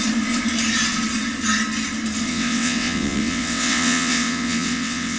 Lithuania, Vilnius, metallic ring-fence
metallic fence with contact microphones